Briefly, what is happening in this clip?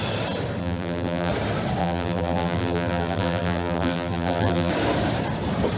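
Loaded freight cars of a long, heavy CSX train (flatcars carrying steel coils) rolling past close by. Their steel wheels rumble steadily on the rails, with irregular sharp clicks.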